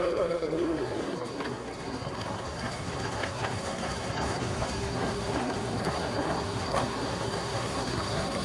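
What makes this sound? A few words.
steam locomotive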